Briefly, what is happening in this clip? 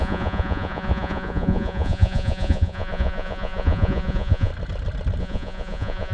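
Fishing boat's engine running steadily at low revs, a constant low-pitched drone.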